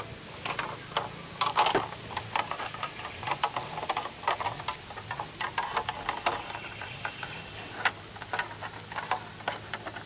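Irregular clicks, taps and rustles of hands working small crafting materials, over a steady low hum.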